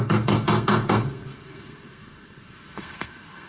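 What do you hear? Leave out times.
Small metal part from a missile's pyrotechnic pusher, gripped in pliers and knocked against a workbench to shake out its contents.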